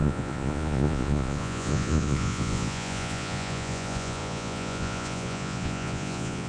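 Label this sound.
car engine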